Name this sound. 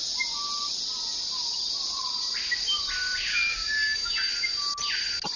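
birds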